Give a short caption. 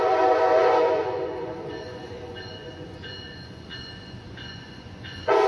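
Brightline passenger train's Siemens Charger locomotive horn sounding about eight blasts, some long and some short. Between the blasts the train rumbles as it rolls slowly past.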